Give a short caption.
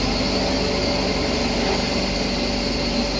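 A 20 HP electric-motor-driven blower pulverizer (hammer mill with fan blower and cyclone) running steadily under load as rice husk is fed into its hopper and ground into powder.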